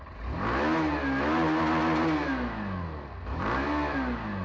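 Hero Xtreme 160R's single-cylinder engine revved, heard right at the exhaust silencer. A long rev climbs, holds for about two seconds and drops back to idle, then a second, shorter blip of the throttle comes near the end.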